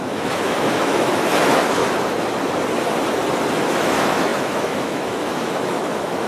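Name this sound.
water splashing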